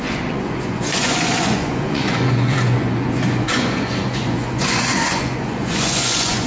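DTG printer's print-head carriage and drive motor running the routine started by pressing the ink button: the carriage slides across with short whirring passes, and a steady motor hum runs through the middle.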